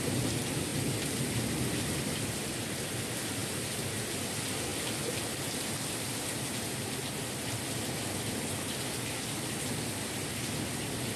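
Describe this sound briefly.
Heavy rain pouring steadily through a tree's leaves onto a lawn and street: an even hiss with scattered close drips.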